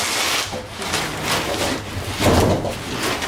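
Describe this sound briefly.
Boxed refrigerator being pushed and slid across a concrete floor: cardboard scraping and rubbing on concrete in several surges, with handling bumps.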